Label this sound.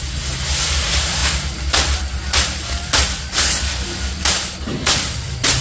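rustling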